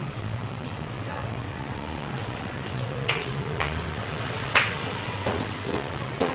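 Flip-flop footsteps on concrete steps and a few sharp knocks as a small box is handled and set down, starting about halfway in, over a steady low background rumble.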